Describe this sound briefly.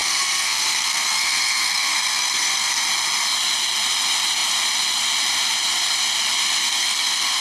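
Boiler blowdown on an 1899 Locomobile steam carriage: about 200 pounds of steam blasting out through the opened blowdown valve as a loud, steady hiss.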